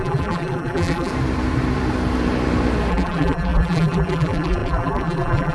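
Steady low drone of motor vehicle engines, growing slightly louder toward the end.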